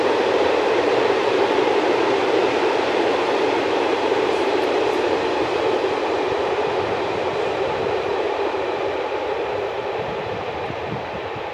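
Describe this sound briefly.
Freight train hauled by an electric locomotive passing over a concrete railway viaduct.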